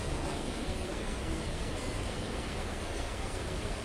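Heavy rain pouring down, a steady, even hiss with no letup.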